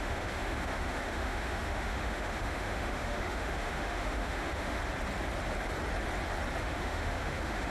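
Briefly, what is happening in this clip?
Creek water flowing over rocks: a steady, even rushing, with a low rumble underneath.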